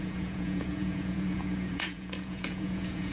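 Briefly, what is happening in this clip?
A steady low mechanical hum.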